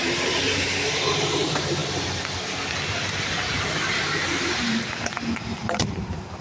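Recycling truck running a short way up the street with a steady hiss, and one sharp click about five and a half seconds in.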